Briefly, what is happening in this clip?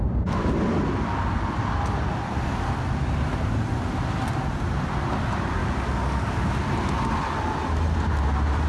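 Road traffic passing close by: a steady rush of tyres and engines.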